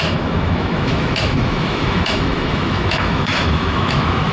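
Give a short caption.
Kitchen utensils clicking against dishes and a cutting board as diced vegetables are spooned into bowls and chopped: about ten sharp, irregular clicks.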